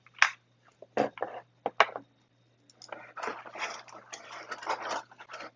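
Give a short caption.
Unboxing handling noises: a few sharp clicks and knocks as the power brick and its cables are handled.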